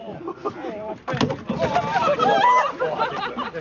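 Several people talking and calling out at once, overlapping voices with no other clear sound.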